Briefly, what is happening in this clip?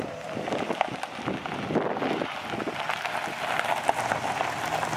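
Wind buffeting the microphone, crackling over a low steady engine hum from a 2005 Chevrolet Silverado 1500's 4.3-litre V6 at idle.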